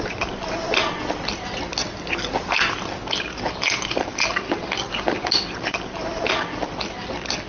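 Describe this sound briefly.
Close-miked chewing of chicken and biryani rice.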